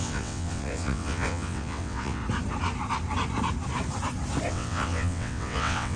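XL bully dogs panting quickly as they run and play on grass, in short repeated breaths.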